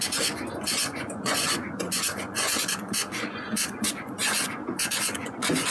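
Blue Sharpie felt-tip marker writing a line of words on paper, a quick run of short scratchy strokes.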